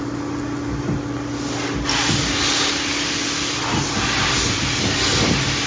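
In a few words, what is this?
hiss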